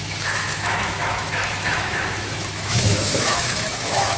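Thin sauce sizzling in a nonstick frying pan on a gas burner while a plastic spatula stirs and scrapes through it, over a steady low hum.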